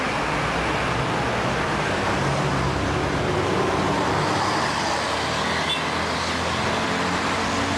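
City street traffic: a steady, loud rush of car engines and tyres, with a car passing close by.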